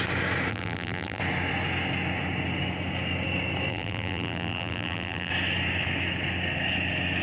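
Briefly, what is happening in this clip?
Heavy earth-moving machinery in a strip mine, running as a steady low mechanical drone.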